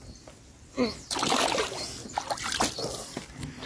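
Pond water splashing as a large tambacu is let go back into the water: a burst of splashing about a second in, then smaller sloshes.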